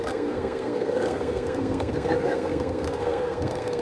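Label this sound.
motorcycle engine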